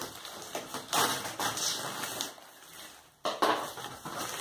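Cardboard parcel being cut open with scissors and its packing paper and wrapping rustled and crumpled. The crackling dips briefly, then starts again loudly about three and a half seconds in.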